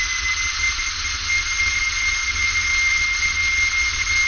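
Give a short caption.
Steady in-flight cabin noise of a light aircraft.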